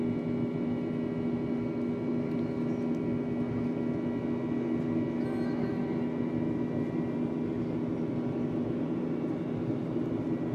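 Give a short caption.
Airliner engine and airflow noise heard inside the passenger cabin during the climb shortly after takeoff: a steady rushing noise with a constant low hum and several fixed higher tones, unchanging throughout.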